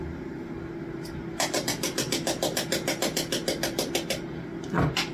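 Quick, even tapping on a small plastic spice container to shake curry powder into a beaker of beaten eggs, about nine taps a second for nearly three seconds, then two louder knocks close together about five seconds in. A steady low hum from a running microwave underneath.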